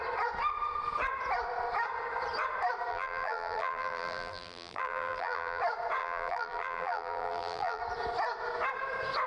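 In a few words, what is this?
dog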